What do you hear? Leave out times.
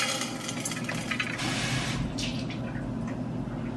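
Stainless steel measuring cups and pots clinking as rice is measured out.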